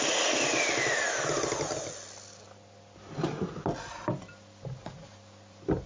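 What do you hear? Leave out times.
Electric hand mixer whipping egg whites to meringue in a glass bowl, a steady whirr.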